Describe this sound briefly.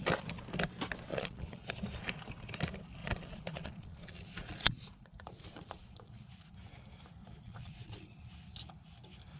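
Irregular scraping, rustling and small clicks as a plastic air filter restriction indicator is handled and screwed by hand into the air intake.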